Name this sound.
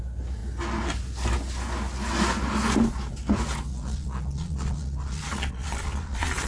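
wiping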